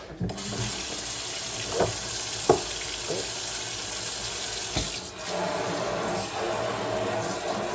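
Kitchen tap running steadily into the sink, with a few light knocks and clinks.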